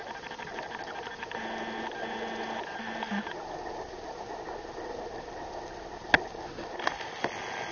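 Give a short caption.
Muffled underwater ambience through a camera's waterproof housing.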